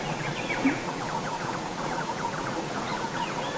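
Bird calls: many short chirps and small arched notes over a steady hiss.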